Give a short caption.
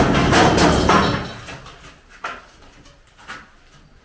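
Timber formwork being stripped with a steel bar: wooden boards knocked, levered and scraped loose, clattering against each other.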